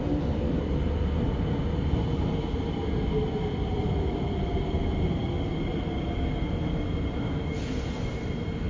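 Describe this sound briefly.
SMRT C151B metro train pulling into the station: its motor whine falls in pitch as it brakes.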